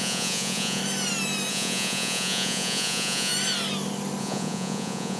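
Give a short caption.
Handheld electric power tools running on a large hardwood slab, working its edge. The motor pitch wavers up and down as the tools are pushed along the wood, and a few sharp knocks are heard.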